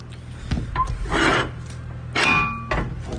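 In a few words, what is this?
sheet metal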